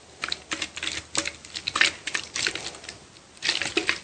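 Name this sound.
clicking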